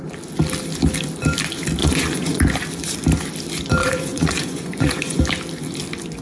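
Raw shrimp being mixed by hand with olive oil and seasoning in a glass bowl: about ten irregular wet squelches and slaps, the loudest about two and a half seconds in.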